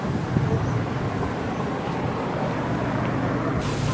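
Steady outdoor rushing noise of wind and distant road traffic, with no distinct events.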